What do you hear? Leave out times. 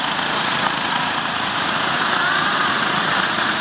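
Several lawn mower engines running steadily together as they pass by.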